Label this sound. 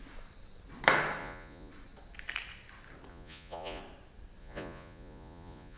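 knocks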